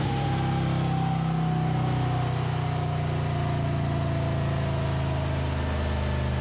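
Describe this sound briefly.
Harley-Davidson Milwaukee-Eight 114 V-twin, fitted with a Stage 2 cam and a Stage 1 Heavy Breather intake, running loud under throttle on a chassis dynamometer during a power run.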